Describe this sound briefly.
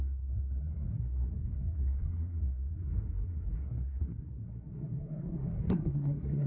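Homemade rail bike rolling along steel railroad rails, heard close up from its outrigger arm.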